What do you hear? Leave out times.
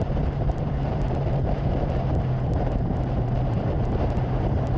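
Sport motorcycle engine running at a steady cruise.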